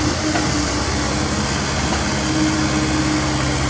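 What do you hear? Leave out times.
CAT 305.5E2 mini excavator's diesel engine running steadily under hydraulic work as it digs dirt.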